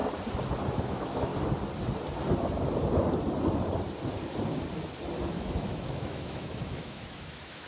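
A long roll of thunder rumbling in irregular swells, dying away over the last second or so. Underneath is a steady hiss of rain.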